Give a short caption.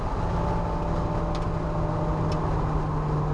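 Mazda MX-5's four-cylinder engine heard from inside the cabin at track speed.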